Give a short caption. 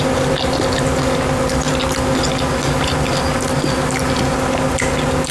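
Close-up chewing and mouth sounds of someone eating deep-fried catfish, with scattered small sharp clicks and crunches. A steady low hum sits underneath.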